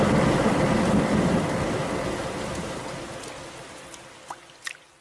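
Rain and rumbling thunder of a storm, fading away steadily, then a few single water drips near the end.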